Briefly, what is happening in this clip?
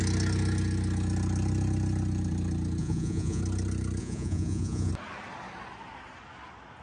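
Turbocharged Saab 2.0 L four-cylinder (B207R) engine running with a steady drone, heard from inside the cabin while driving.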